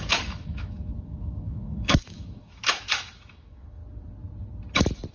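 Cyma M870 spring-powered pump-action airsoft shotgun being fired and cycled: two sharp shots about three seconds apart. Before each shot the pump is racked back and forward, two quick clacks a quarter second apart.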